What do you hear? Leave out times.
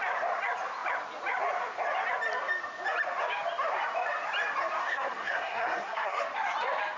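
Dogs barking continuously, a rapid, unbroken run of short, high-pitched barks.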